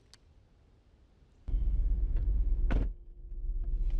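A vehicle's engine idling, heard inside the cab as a steady low rumble with a steady hum over it, starting abruptly about one and a half seconds in. There is a single loud knock about three seconds in.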